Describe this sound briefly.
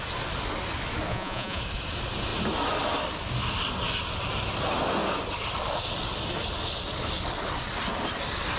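Fire hose jet spraying water onto burnt debris and metal roofing sheets, a loud steady rushing hiss.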